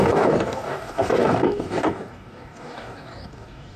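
Cardboard scraping and rustling as a solar panel is slid out of its cardboard shipping box, with a sharp knock about two seconds in. The sound dies down for the last two seconds.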